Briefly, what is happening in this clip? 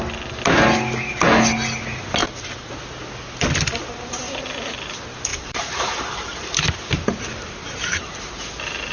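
Kitchen knife chopping a snakehead fish into chunks on a wooden chopping board.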